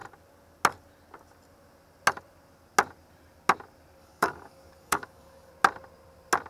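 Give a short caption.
Ka-Bar Parangatang parang chopping into an old, dense treated-lumber railing.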